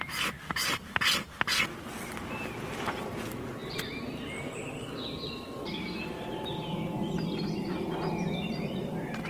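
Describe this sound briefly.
Small birds chirping and singing throughout.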